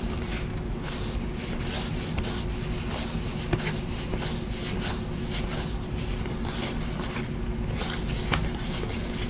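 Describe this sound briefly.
Trading cards being handled and sorted by hand: soft, irregular rustles and slides of card stock against card stock.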